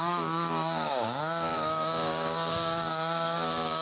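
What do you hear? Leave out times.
Petrol chainsaw running at high revs while cutting into a tree trunk. Its engine note dips sharply and climbs back several times as the saw works through the wood.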